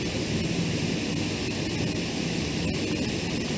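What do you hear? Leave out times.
Waterfall pouring down inside a cave dome: a steady rush of falling water and spray.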